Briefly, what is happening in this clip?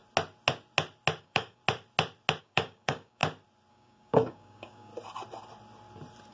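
Wooden mallet tapping a glued wooden pivot pin down into a wooden box lid.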